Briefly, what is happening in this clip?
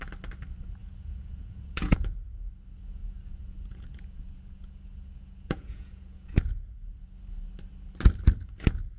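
Aerial firework shells launching and bursting: sharp bangs at irregular intervals, some coming in quick clusters of two or three, over a steady low rumble.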